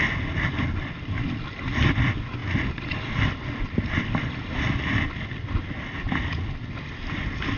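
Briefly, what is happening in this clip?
Stand-up paddle strokes.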